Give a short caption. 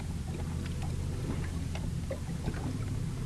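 A boat's motor idles with a steady low hum. Small splashes of water against the hull tick lightly over it.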